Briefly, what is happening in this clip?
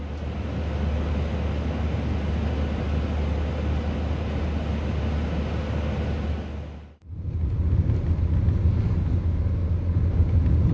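Steady low rumble of road noise inside a moving car.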